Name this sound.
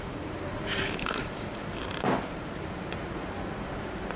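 headphone amplifier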